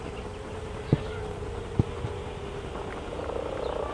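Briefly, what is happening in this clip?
Honeybees clustered outside their hive's entrance buzzing in a steady, slightly wavering hum.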